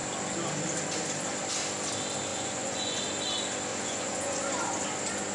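Steady hum and hiss of an aquarium's running aeration, with air stones bubbling in the tank. A brief high chirp comes about two and a half seconds in.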